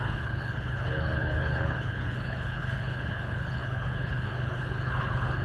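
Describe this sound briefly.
Cattle barn ambience: a steady low hum and background noise as steers feed on hay.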